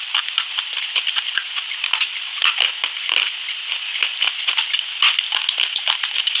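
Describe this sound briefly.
Close-up crunching and cracking as a brittle, chalk-like stick is bitten off and chewed: many sharp, irregular cracks over a steady hiss.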